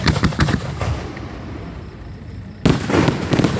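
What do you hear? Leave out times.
Aerial fireworks display: shells bursting in quick volleys of sharp bangs, with crackling between them, coming in several salvos separated by short lulls.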